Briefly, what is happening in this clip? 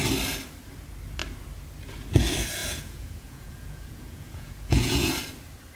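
Cotton embroidery thread pulled through 14-count cross stitch fabric.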